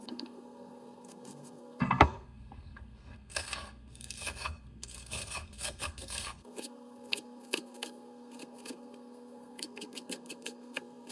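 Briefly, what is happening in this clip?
A chef's knife chopping vegetables on a wooden cutting board: single cuts through eggplant.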